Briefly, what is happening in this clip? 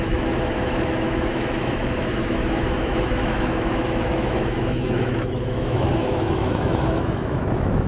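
A car driving along the road: steady road and engine noise.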